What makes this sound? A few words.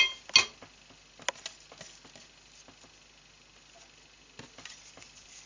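glue gun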